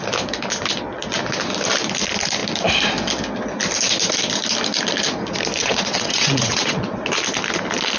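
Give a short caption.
Thin packaging wrap crinkling and crackling in irregular bursts as it is unwrapped by hand.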